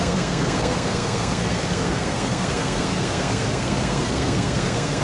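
Steady, even rushing noise that holds at one level, with no distinct knocks or calls.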